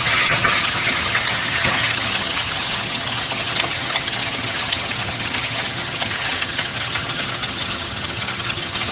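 Sliced yellow squash sizzling in hot oil in a skillet, a steady frying hiss that slowly fades, with a couple of sharp clicks of the spatula against the pan near the start as the squash is lifted out.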